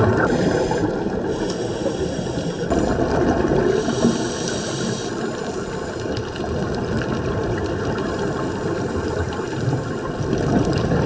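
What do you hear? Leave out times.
Underwater sound heard through an action-camera housing: a steady muffled rush of water with bubbling and gurgling.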